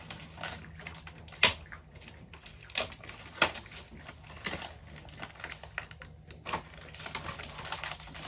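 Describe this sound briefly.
Plastic food packaging and bags crinkling and rustling as they are handled.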